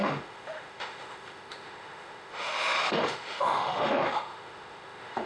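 Off-camera handling noise: hard objects being knocked, moved and set down on a worktable. The loudest sounds come about three and four seconds in.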